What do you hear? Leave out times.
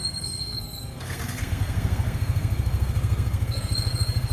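Yamaha Sniper 155's single-cylinder engine running at idle with its newly fitted radiator freshly filled with coolant.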